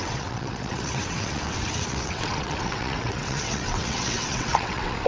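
Low, steady rushing noise of wind buffeting the microphone over moving spillway water.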